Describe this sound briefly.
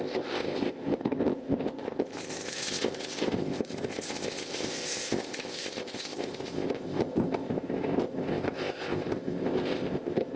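Many fireworks going off at once in a continuous barrage of bangs and crackling.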